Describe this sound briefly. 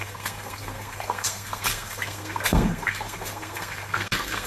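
Kitchen cooking sounds: a steady hiss with several sharp knocks and clatters of utensils.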